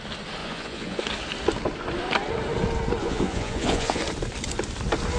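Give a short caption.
E-mountain bike ridden over a rough trail: a wind-buffeted rumble of tyres on the ground with scattered knocks and rattles.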